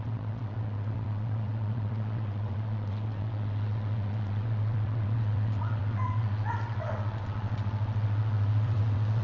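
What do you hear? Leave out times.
A dog yipping in short, falling, high-pitched calls, in three brief clusters, over a steady low hum.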